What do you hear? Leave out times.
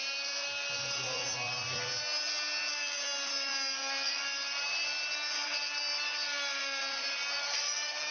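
Electric angle grinder running with a steady high whine.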